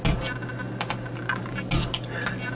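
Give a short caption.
Irregular sharp clicks and knocks of a small screwdriver and the plastic housing of a touchscreen weather display being handled during disassembly.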